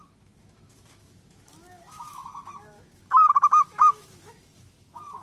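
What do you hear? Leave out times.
Zebra dove (perkutut) singing.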